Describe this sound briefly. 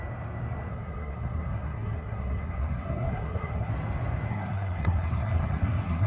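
A Ryanair Boeing 737-800's twin CFM56 turbofans at take-off thrust as it rolls, lifts off and climbs away.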